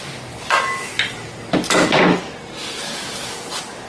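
A hewing axe with a wooden handle knocking against a wooden workbench as it is handled and laid down: a few short, sharp knocks, the loudest pair a little after two seconds in.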